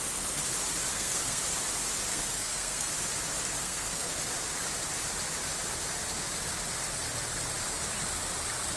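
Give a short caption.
Water pouring down a fountain wall into a channel: a steady splashing hiss that slowly grows a little fainter.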